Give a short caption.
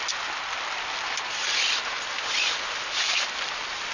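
Steady heavy rain.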